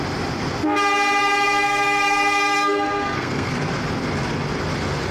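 A CC201 diesel-electric locomotive (GE U18C) sounds one horn blast of about two seconds, starting about half a second in, as the train gets ready to pull out. The locomotive's engine runs on underneath as a steady low rumble.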